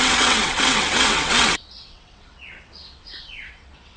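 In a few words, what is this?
machine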